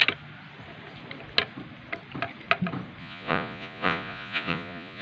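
Hand wire stripper snipping and clicking as it strips insulation from thin wires: about a dozen sharp, irregular clicks.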